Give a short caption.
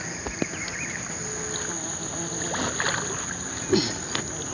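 Steady high-pitched insect buzz from the riverside forest, with a few faint knocks as a fishing net is hauled by hand into a small boat.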